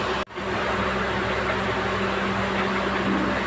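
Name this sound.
mechanical hum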